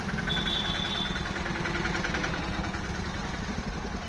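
Road traffic: car and motorcycle engines running on the road alongside, a steady low rumble.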